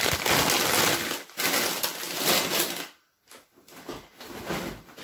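Crinkly plastic snack bags of pretzels rustling and crackling as they are handled and set aside for about three seconds, followed by faint scattered rustles and light knocks.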